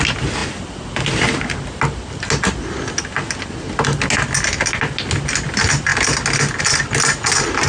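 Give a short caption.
Irregular small clicks and taps of a Phillips screwdriver working screws out of a Dell Inspiron N5110 laptop's plastic bottom case, with small screws being set down on the table.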